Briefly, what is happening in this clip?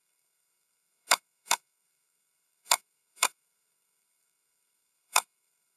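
Computer mouse clicks: about fifteen single sharp clicks at irregular intervals, some in quick pairs, with nothing else heard between them.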